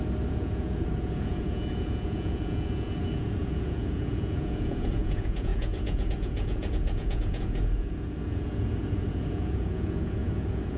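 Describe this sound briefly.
An 8-tonne Kobelco excavator's diesel engine running under load, powering a hydraulic earth auger that drills a pier hole.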